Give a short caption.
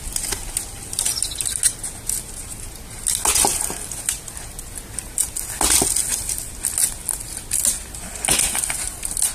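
Dry firewood and brushwood being broken and handled: sharp cracks at uneven intervals, with rustling and crackling in between.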